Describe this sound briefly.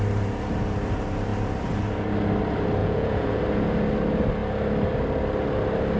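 Small motorboat's engine running under way, with a steady hum over the rush of wind and water.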